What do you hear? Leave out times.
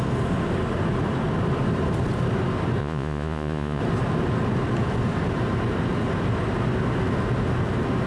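Steady drone of a car driving at speed, heard from inside the cabin: engine and tyre noise with a low hum, holding an even level throughout.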